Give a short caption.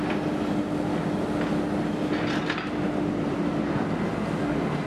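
JCB 3DX backhoe loader's diesel engine running steadily under load while the backhoe arm digs, with a steady hum and a few short knocks.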